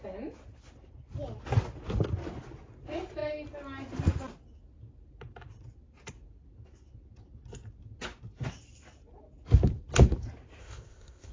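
Clicks and knocks of a hex tool and hands working on a 1/8 RC truggy's chassis while loosening the heated engine mount screws, with two loud knocks close together about nine and a half seconds in.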